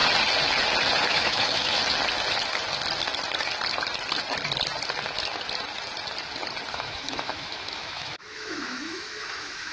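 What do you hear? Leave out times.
Raw jackfruit slices going into hot coconut oil in a steel kadai.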